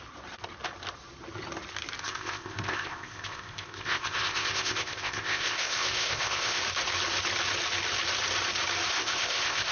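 Sugar poured from a plastic bag into a plastic fermenting barrel: bag crinkling and scattered clicks, building about three and a half seconds in into a rapid, even rattle.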